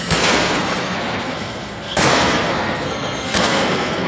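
Three gunshots from a mounted shooter firing blank rounds at balloon targets, the first just after the start, one near the middle and one near the end. Each shot echoes and dies away in the indoor arena.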